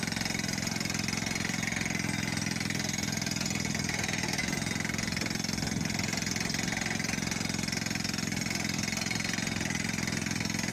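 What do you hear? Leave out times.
Pneumatic crawler rock drill drilling into rock, a loud, steady clattering din of the drill and its compressed air.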